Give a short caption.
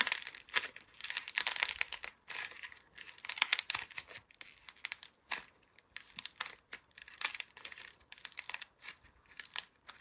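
Dried clay coating on soap cracking and crumbling as hands squeeze and tear it apart: dense, crisp crackling.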